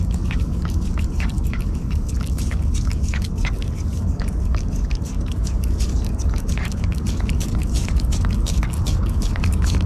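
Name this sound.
cat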